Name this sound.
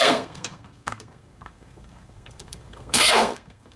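air tool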